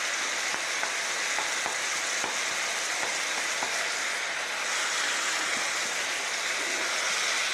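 Beef chunks, sliced red and green peppers and carrots sizzling steadily in oil in a wide pan, with light taps and scrapes of wooden spatulas stirring them.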